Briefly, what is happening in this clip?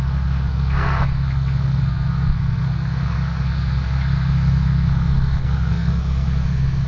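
Cessna 414A Chancellor's twin turbocharged piston engines (Continental TSIO-520s) running at low taxi power, a steady low propeller drone.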